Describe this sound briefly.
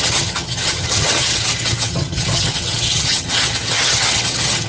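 Clear plastic packaging bags crinkling and rustling in irregular bursts as microphone-kit parts are handled and pulled out of them.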